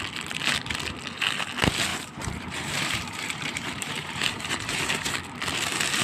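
Thin plastic wrapping crinkling and rustling as a plastic football is worked out of it, with one sharp knock about one and a half seconds in.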